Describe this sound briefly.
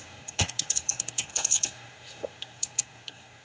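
Typing on a computer keyboard: short runs of quick keystrokes separated by brief pauses, as numbers are keyed into a data table one value at a time.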